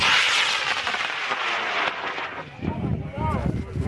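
A high-power model rocket motor lighting and lifting off: a sudden loud rushing hiss that starts at once, holds for about two seconds, then drops away sharply and fades as the rocket climbs.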